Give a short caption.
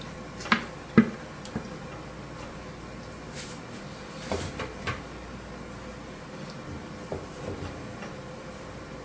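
Wooden spoon stirring thick tomato stew in a stainless steel pot: wet squelching, with scattered knocks and scrapes of the spoon against the pot.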